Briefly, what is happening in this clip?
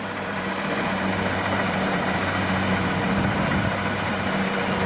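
Kubota DC70 rice combine harvester running steadily under load as it cuts and threshes rice: a steady diesel engine hum together with the mechanical noise of its cutting and threshing gear.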